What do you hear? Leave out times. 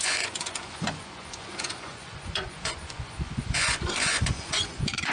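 Socket ratchet clicking in several short runs as it turns the nuts on a water pump pulley's studs, with a few single sharp metal clicks between.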